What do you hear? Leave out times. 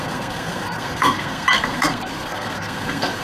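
Metal clicks and clinks from a lathe scroll chuck being opened with its T-handle chuck key.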